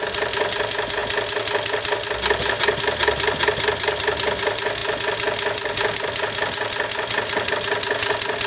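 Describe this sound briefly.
Small homemade model gas engine built from plumbing parts, running steadily on a simple home-built venturi carburetor with a rapid, even firing beat.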